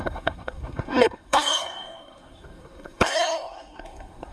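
Two pistol shots about 1.7 s apart, each followed at once by a steel silhouette target ringing with a clear bell-like tone that fades over about a second: hits on steel.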